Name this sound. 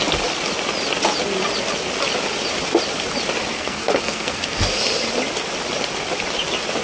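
chicken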